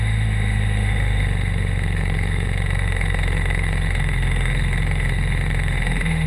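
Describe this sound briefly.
Briggs & Stratton World Formula four-stroke kart engines idling on the grid, running steadily with the pitch wavering a little.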